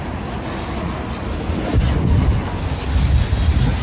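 Wind buffeting the microphone: low, irregular rumbling gusts that grow stronger about two seconds in.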